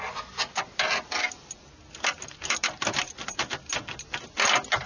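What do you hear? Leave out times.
Lada Kalina's electric power steering unit clicking and knocking in several bursts of rapid clatter as the steering wheel is turned, the sign of a fault in the power steering.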